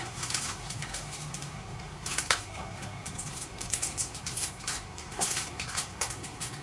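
Plastic shrink wrap on a CD jewel case crinkling and crackling in irregular clicks as it is handled and picked at with the fingers.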